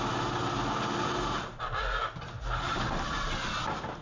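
Large corded electric drill running as it bores through steel plate. In the second half the bit catches and the drill wrenches loose and spins on the bench, its sound surging and dropping with a sharp knock near the end.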